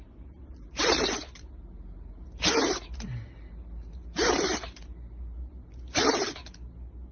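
Shiba Inu sneezing over and over in a fit: a sharp sneeze about every second and a half to two seconds, four in a row, then a fainter one near the end.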